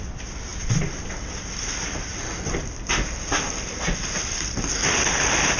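Plastic bag crinkling as a bag of dry ingredient wrapped in a plastic grocery bag is handled over a glass mixing bowl, with a single soft knock about half a second in and a few light clicks.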